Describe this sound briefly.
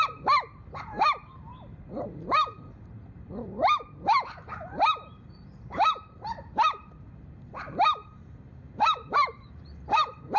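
A dog barking over and over, loud, short barks singly or in quick pairs at an uneven pace.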